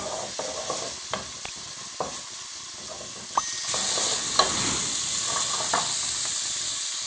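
Diced onion and garlic sizzling in hot oil in an aluminium pot, stirred with a wooden spoon that scrapes and knocks against the pot, the onion being browned. The sizzle gets louder about three and a half seconds in, with a few sharp spoon knocks scattered throughout.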